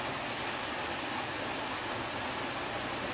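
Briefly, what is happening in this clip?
Water rushing steadily through a concrete sluice gate, an even, unbroken rushing noise.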